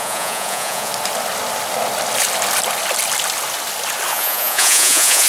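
Steady rush of flowing creek water, with a few faint clicks a third of the way in. Near the end a much louder hissing burst lasts just under a second and stops suddenly.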